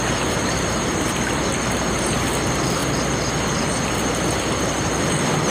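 Swift, flood-swollen river flowing past: a steady rush of water, a little louder near the end.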